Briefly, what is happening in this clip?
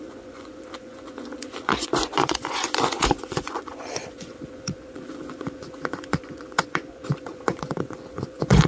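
Close-up handling of a plastic action figure and a hobby servo: scattered small clicks, scrapes and rustles of plastic parts being fitted and trimmed with a hobby knife, with about six sharp knocks. A faint steady hum runs underneath.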